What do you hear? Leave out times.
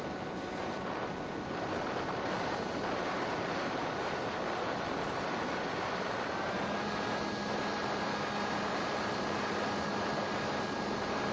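Electric motor and pusher propeller of a Multiplex EasyStar model plane running at steady power under a rush of wind noise.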